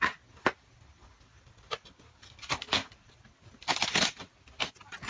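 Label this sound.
bamboo splitting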